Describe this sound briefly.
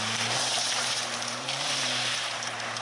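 Toyota Corolla hatchback race car driven hard on gravel: the engine revs rise and fall through the gears and corners.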